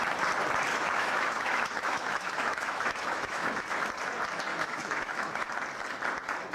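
A roomful of people applauding, many hands clapping at once; the applause dies away near the end.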